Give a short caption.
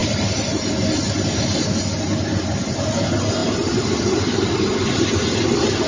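Gravity-feed air spray gun hissing as it sprays paint, the hiss surging and easing with each pass, over a steady low hum.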